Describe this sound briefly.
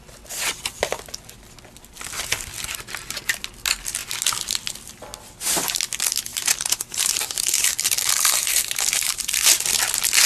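Clear plastic wrapping on a 2016 Infinity Football card box being torn open and crinkled by hand.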